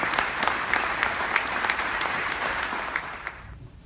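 Large crowd applauding, a dense patter of many hands clapping that dies away about three and a half seconds in.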